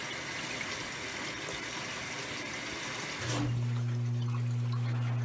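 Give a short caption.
Maytag washing machine in its rinse cycle.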